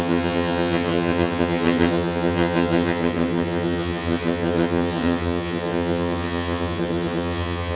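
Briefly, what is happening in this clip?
Freight cars, gondolas and tank cars, rolling past at close range: a steady loud rumble of wheels on rail.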